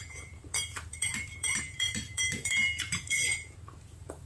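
A metal spoon stirring in a ceramic mug, clinking against its sides in a quick run of light clinks that each ring briefly. The clinks start just under a second in and stop after about three seconds.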